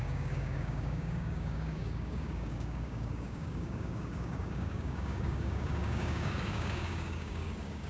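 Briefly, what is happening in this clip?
Road traffic with heavy vehicles: a deep engine rumble over tyre and road noise, swelling as trucks or buses pass several times.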